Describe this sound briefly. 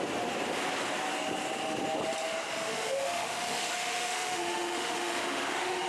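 JR West 683 series electric train pulling out.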